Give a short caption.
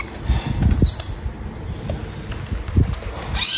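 Baby monkey squealing.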